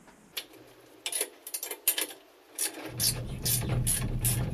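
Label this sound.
ratchet wrench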